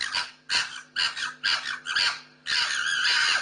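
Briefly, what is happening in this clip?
Two foxes gekkering as they fight over food and territory.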